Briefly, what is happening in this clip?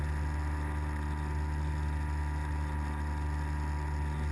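Engine and pusher propeller of a weight-shift microlight trike running steadily and loudly in flight.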